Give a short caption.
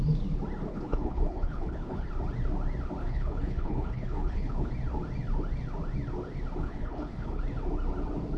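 Stepper motors of a Prusa i3 RepRap 3D printer whining as they drive the print head and bed back and forth in short strokes.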